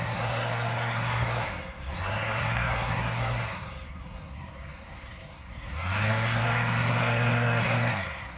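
A small petrol engine revved high and let drop back toward idle, three runs of about two seconds each with lower, quieter stretches between.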